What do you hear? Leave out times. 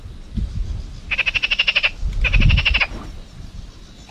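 Frogs calling from the reedy shallows.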